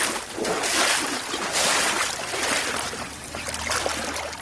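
Stream water rushing and splashing close by, a loud, even noise that swells and falls in surges about once a second.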